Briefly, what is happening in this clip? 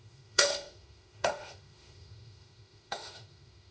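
Metal ladle clinking and knocking against a metal pot and a pudding mould as hot pudding mixture is ladled in, a little at a time: irregular taps throughout.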